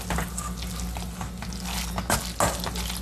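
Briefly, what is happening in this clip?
A metal utensil stirring a thick shredded-cabbage and carrot omelette batter in a stainless steel bowl: soft mixing sounds broken by about six sharp clinks against the bowl at irregular intervals.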